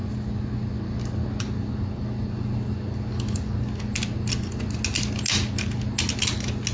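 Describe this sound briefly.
Small plastic clicks and taps as a Transformers Generations Skullgrin action figure is handled and posed, its pickaxe and limb joints being fitted and moved.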